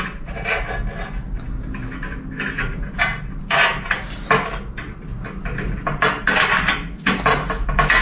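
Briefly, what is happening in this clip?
Steel coil springs and brass washers being slid onto a curved steel bar and handled against a steel plate: irregular metallic clinks and rattles throughout, over a low steady hum.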